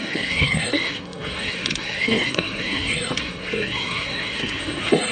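Fishing reel being cranked, its gears whirring in short runs with a wavering pitch, with a few light knocks of handling gear.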